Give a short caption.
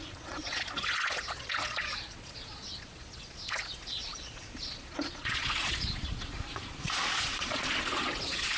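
Muddy water splashing and pouring as a shallow mud pond is bailed out with a plastic bucket: scattered separate splashes.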